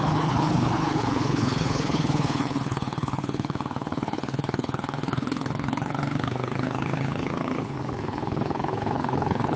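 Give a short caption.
Royal Enfield Bullet single-cylinder motorcycles ridden up the road one after another and passing close by, engine pitch rising and falling as they come through.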